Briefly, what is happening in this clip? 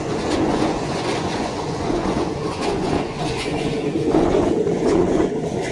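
Keisei 3600-series four-car electric train passing close by at a level crossing, its wheels clattering over the rails.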